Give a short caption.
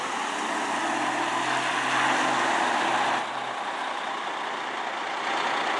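Fire department vehicle traffic.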